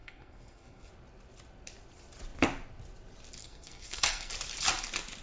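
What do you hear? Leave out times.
Football trading cards slid one by one off a stack held in the hands, a papery rustling swish in three spells, with a few sharp clicks of card edges.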